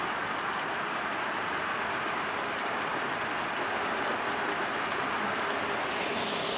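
Heavy rain pouring down in a thunderstorm downpour, a steady dense hiss of rain on the ground and roof that turns brighter and hissier near the end.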